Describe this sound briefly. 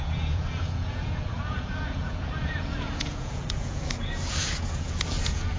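Steady low vehicle rumble, heard inside a pickup cab.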